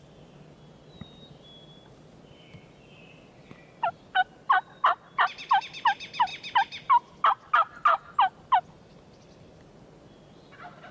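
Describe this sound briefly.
A wild turkey tom gobbling close by.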